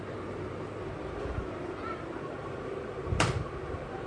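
Steady room noise with a soft low thump about one and a half seconds in, then a single sharp knock about three and a half seconds in.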